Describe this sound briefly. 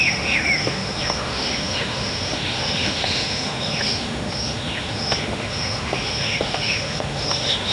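Outdoor nature ambience.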